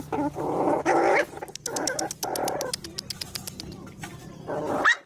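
Several dogs eating together from a steel bowl, growling at one another over the food, with rapid clicks of lapping and chewing. A brief high cry rises sharply about four and a half seconds in.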